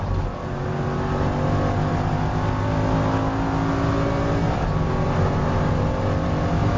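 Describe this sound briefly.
The 4.3-litre V8 of an Aston Martin V8 Vantage N24 race car, heard from inside the cockpit, pulling hard through the gears. The engine note climbs in pitch between shifts.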